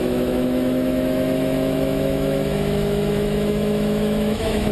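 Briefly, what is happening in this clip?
Lotus race car's engine heard from inside the cockpit, accelerating hard, its pitch climbing slowly through long stretches with a few quick gear changes, over a haze of wind and road noise.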